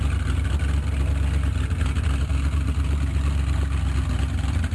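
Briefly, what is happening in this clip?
Hot-rod gasser's small-block Chevy V8 on open zoomie headers, running loudly at low revs with a deep rumble as the car creeps along.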